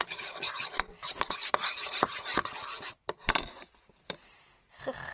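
Close, loud rubbing and scraping with many scattered clicks. About three and a half seconds in comes a sharp knock that fades over about a second, then a shorter scrape near the end.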